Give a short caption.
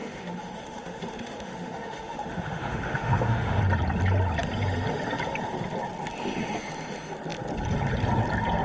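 Scuba diver breathing through a regulator underwater.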